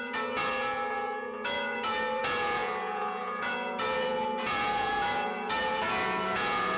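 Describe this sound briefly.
Several church tower bells of different pitches ringing together, rung electrically from the tower's panel. A few separate strokes come first.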